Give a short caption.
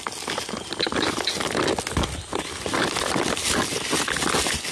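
Irregular crinkling and rustling from a plastic sack being handled.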